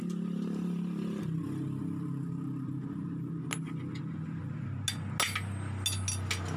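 An engine running steadily nearby, its low hum shifting in pitch about one and a half seconds in and again near five seconds. Over it, a hammer strikes a steel drift to knock out a worn, loose swingarm pivot bushing: a single blow near the middle, then a quick run of blows in the second half.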